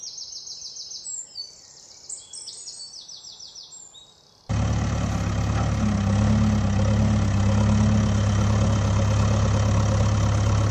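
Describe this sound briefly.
Birds chirping faintly.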